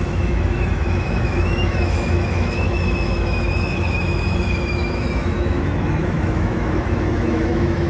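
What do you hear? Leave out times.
Sounder commuter train's bilevel coaches rolling past, a steady rumble of wheels on rail.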